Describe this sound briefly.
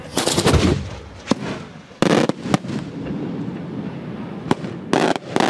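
Beraq firework shells bursting: rapid runs of sharp bangs and crackling reports in several bursts.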